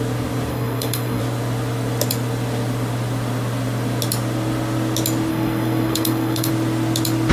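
Computer mouse clicking about seven times, each click a sharp press-and-release pair, over a faint steady hum.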